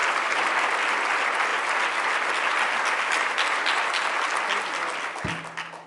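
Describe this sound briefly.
Audience applauding steadily.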